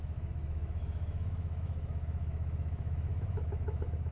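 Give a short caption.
Steady low wind rumble buffeting the microphone of a camera on a moving bicycle.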